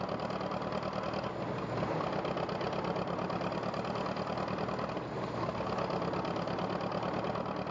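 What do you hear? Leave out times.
Case cross-motor tractor's four-cylinder engine running steadily with a fast, even beat.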